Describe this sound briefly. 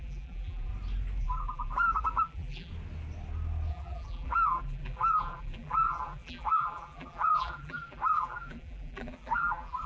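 Male zebra dove (perkutut) calling to a female: repeated bursts of quick staccato cooing notes.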